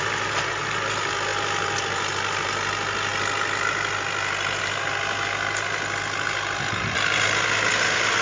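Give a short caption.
Fiat 640 tractor's four-cylinder diesel engine running steadily under load as it pulls a disc harrow through dry soil.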